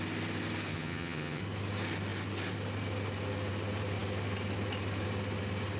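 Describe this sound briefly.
Diesel fuel injection pump test bench running, its drive turning an inline injection pump, a loud steady mechanical hum.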